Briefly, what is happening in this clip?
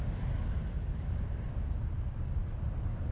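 Airbus A380-800's four Rolls-Royce Trent 900 turbofans at takeoff power during the takeoff roll and climb-out.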